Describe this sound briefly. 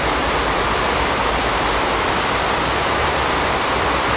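Steady rush of flowing river water from the Tanaro.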